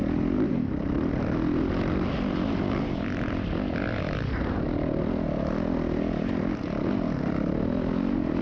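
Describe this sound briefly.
Dirt bike engine running close up on the moving bike, its note rising and falling with the throttle as it rides up a grassy trail.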